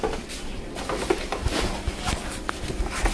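Gloved hands stuffing chopped vegetables into a raw turkey's cavity: scattered soft rustles, squishes and light clicks of handling.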